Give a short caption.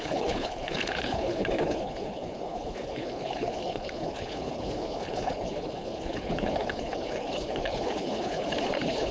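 Shallow stream water rushing and gurgling around an inflatable packraft as it is paddled downstream, with scattered splashes and knocks from the double-bladed paddle.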